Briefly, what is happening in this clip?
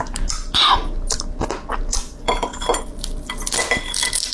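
Close-miked eating of a raw marinated crab: the shell cracking and crunching between the teeth and hands, with chewing and wet tearing as the body is pulled apart.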